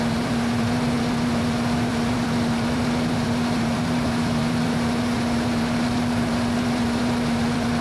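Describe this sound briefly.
Two Corsair LL RGB case fans running at 1000 RPM with a faint, steady hum and rush of air.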